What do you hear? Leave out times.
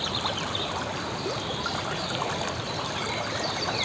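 Shallow river flowing over a stony bank, with a steady babbling of water. Small birds chirp and sing over it.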